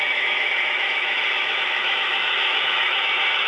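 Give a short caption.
HO-scale Atlas GP40-2W model diesel locomotive passing, its onboard sound decoder playing diesel engine sound through a small, tinny speaker, mixed with the mechanical rattle of the model's drive and wheels on the track.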